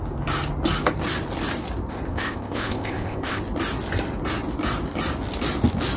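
Trigger spray bottle of wood oil pumped over and over, each squeeze a short hiss, about three a second.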